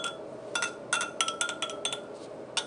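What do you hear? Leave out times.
Rapid light clinks and ticks, some with short ringing notes at the same pitch, over a steady hum.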